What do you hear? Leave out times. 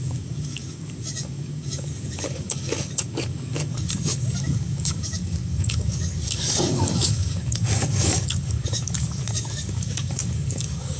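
Close-miked eating by hand: wet chewing, lip smacks and short clicks of fingers working rice and curry, over a steady low rumble.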